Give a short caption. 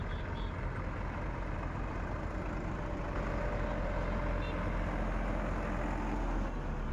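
Massey Ferguson tractor's diesel engine running steadily.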